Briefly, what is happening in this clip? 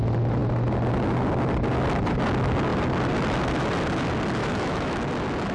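Motorboat engine running under way.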